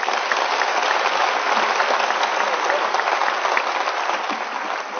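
Audience applauding, a dense patter of many hands clapping that swells up at the start and thins out near the end.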